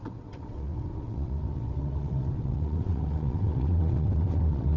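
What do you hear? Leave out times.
Car cabin sound.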